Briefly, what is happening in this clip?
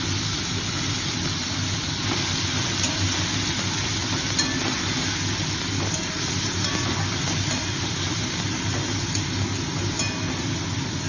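A low steady hum.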